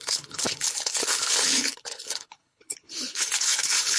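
Plastic biscuit packet crinkling and tearing, with crackly snaps of biscuits being broken up by hand. It comes in two stretches with a short pause about two and a half seconds in.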